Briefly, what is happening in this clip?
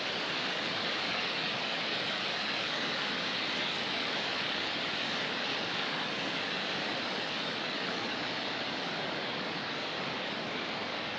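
Water pouring out of a dam into churning whitewater below: a steady, unbroken rushing noise that stays even throughout.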